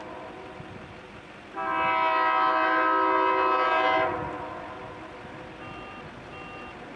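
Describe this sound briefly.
Diesel freight locomotive's multi-note air horn sounding a series of seven long and short blasts as the train approaches.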